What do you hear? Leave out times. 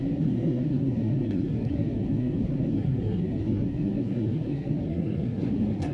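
Airbus A320 cabin noise heard from a window seat: the steady roar of engines and airflow on descent, with a faint steady hum through it.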